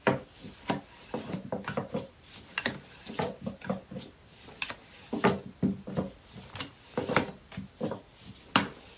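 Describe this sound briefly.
A long, thin wooden rolling pin (oklava) rolling out thin yufka dough on an oilcloth-covered table.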